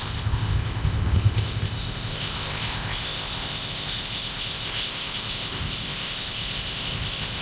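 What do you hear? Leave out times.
Marinated whole fish sizzling on a large hot iron griddle over a wood fire.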